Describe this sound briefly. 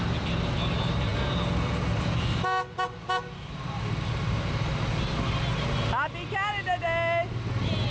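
Parade vehicles' engines running as they roll past.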